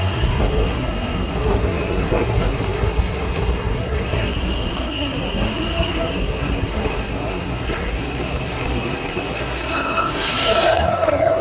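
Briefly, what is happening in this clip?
R160 New York City subway train pulling into a station.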